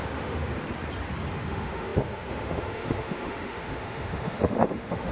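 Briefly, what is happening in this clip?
New York City subway train running on the elevated steel structure: a steady rumble.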